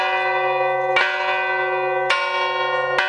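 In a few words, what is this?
church bell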